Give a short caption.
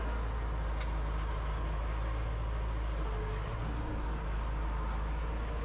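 Universal U650 tractor's four-cylinder diesel engine running steadily under load while pulling a plough, heard from inside the cab: a loud, constant low rumble with steady whining tones over it.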